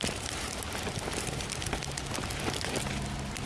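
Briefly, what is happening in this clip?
Small kindling fire crackling, with scattered sharp pops and clicks.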